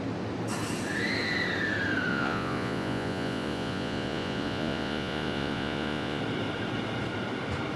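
Tobu Tojo Line electric commuter train on the move: a sudden rush of rail noise about half a second in, a high whine that falls in pitch over the next two seconds, then steady high whining and squealing tones.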